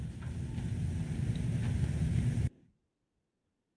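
Steady low rumbling background noise with hiss from the tail of a recorded video message, cutting off abruptly about two and a half seconds in as playback ends, leaving silence.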